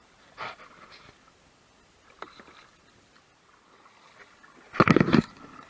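Kayak paddle strokes dipping and splashing in calm river water: two faint strokes early, then a much louder close splash about four and a half seconds in.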